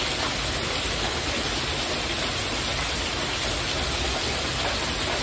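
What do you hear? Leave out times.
Heavy rain falling steadily on a porch roof, an even unbroken hiss of rain.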